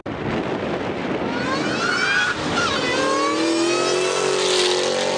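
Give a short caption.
Supercharged V8 of a 2003 Mustang SVT Cobra, running a full aftermarket exhaust, accelerating hard at full throttle.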